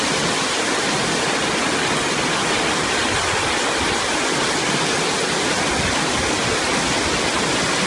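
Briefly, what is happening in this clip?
Heavy downpour: rain pouring steadily in a dense, even hiss that does not let up.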